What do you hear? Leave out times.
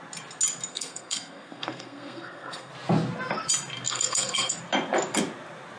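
Sharp metallic clinks and taps as hand tools and a plumbing fitting knock against ceramic wall tile.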